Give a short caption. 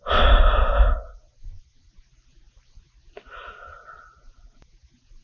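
Close-miked human breaths, one after another.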